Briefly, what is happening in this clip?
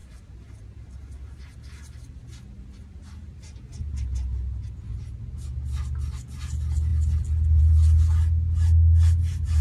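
Small paintbrush dabbing and stroking acrylic paint onto a painted board: faint, quick scratchy taps.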